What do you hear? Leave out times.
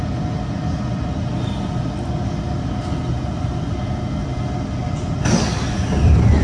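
Kawasaki C151 metro car coming to a stop.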